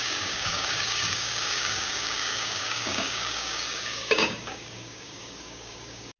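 Raw chicken pieces sizzling in hot oil in a metal pot over a high flame, stirred with a metal spoon. About four seconds in, a metal lid goes on with a clank, and the frying carries on quieter and muffled.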